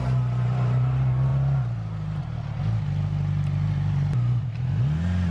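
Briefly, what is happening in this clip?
Yamaha R6 sport bike's inline-four engine running as it pulls away and rides off, its pitch holding steady and stepping between levels.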